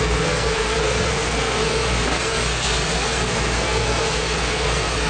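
Lampworking torch burning with a steady hiss and hum, flame on the glass, with two faint ticks around the middle.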